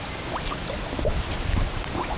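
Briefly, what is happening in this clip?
Koi breaking the pond surface: scattered small splashes and slurps of water as they mouth at the top.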